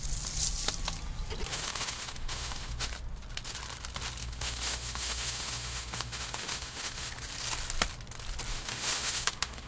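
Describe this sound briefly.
Wood fire crackling.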